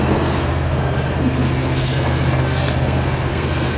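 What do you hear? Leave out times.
A steady low hum with hiss.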